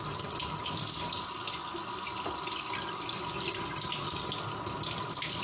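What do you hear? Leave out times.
Kitchen faucet running into a sink as strawberries are rinsed.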